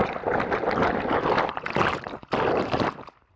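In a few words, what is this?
water splashing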